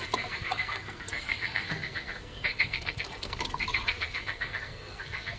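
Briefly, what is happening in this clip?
Wine spritzers being poured: liquid poured from glass bottles into two glasses, gurgling in quick pulses in several bouts, with carbonated soda water fizzing in the glass.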